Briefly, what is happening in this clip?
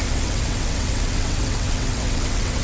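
Homemade pulse motor running, its magnet rotor spun by a pulsed coil: a steady low hum.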